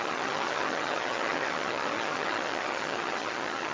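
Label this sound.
running water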